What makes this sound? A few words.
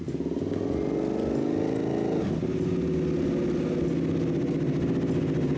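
motorcycle engine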